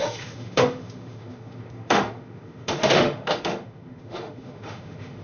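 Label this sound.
kitchen tap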